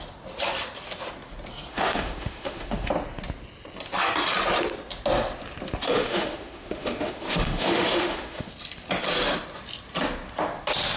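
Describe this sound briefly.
Metal hand tools prying, tapping and scraping at painted wooden window trim: irregular sharp clicks and knocks with short scrapes, in clusters.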